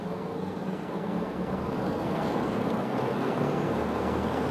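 Interior sound of a Scania CN94UA OmniCity articulated city bus under way: engine running with tyre and road noise. It gets louder about one and a half seconds in and then holds steady.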